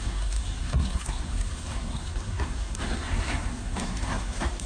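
Floodwater sloshing and trickling as a person wades and shifts a large clay water jar through it, with one dull thump about a second in.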